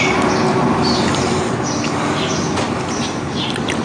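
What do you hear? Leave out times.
Scattered short, high chirps and squeaks from a small animal or bird over a steady background hiss.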